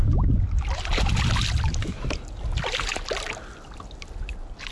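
Small hooked bass splashing and thrashing at the surface beside a kayak as it is reeled in and grabbed by hand, in bursts over the first two seconds and again about three seconds in, over a low rumble.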